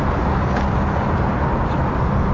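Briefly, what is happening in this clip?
Outdoor ambience.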